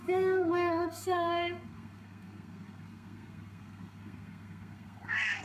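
Domestic cat meowing in a quick run of short, steady-pitched notes over the first two seconds, then one more short, higher cry near the end.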